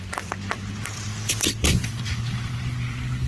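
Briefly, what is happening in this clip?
Fireworks bursting overhead: sharp bangs, some single and some in rapid volleys.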